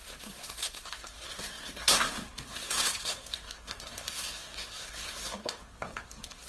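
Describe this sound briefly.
Plastic mailing bag crinkling and tearing as it is pulled open by hand.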